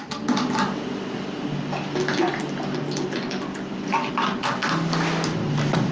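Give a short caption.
Water being poured and drunk.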